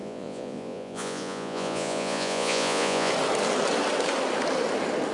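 Audience applauding, the clapping softer at first and then swelling again about a second in.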